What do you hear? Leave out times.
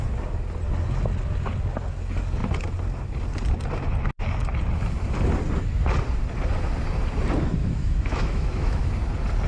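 Mountain bike descending a downhill race course, heard from an on-board camera: wind buffeting the microphone, tyres on dirt, and frequent knocks and rattles of the bike over rough ground.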